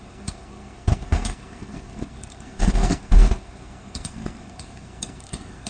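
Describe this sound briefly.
Scattered clicks and knocks of a computer mouse and keyboard in use, coming in a few short clusters.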